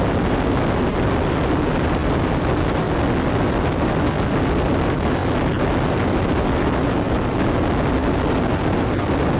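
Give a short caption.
Columbia 400's engine at takeoff power together with the rush of airflow over a camera mounted outside the plane: a loud, steady, dense noise through the takeoff roll and climb-out that hardly changes at lift-off.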